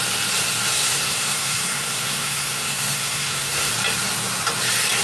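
Thin steaks frying in a hot cast-iron skillet, a steady sizzle with the heat turned up high. Near the end a utensil clicks against the pan a few times as the meat is turned.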